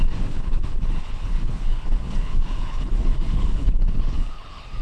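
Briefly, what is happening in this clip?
Traxxas TRX-4 RC crawler truck's sensored brushless motor and drivetrain whining steadily as it crawls through mud and grass, over a strong low rumble.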